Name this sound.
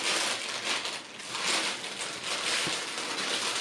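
plastic wrapping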